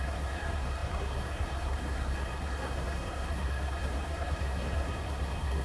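News helicopter's onboard engine and rotor noise: a steady low rumble with a few faint, steady whining tones above it.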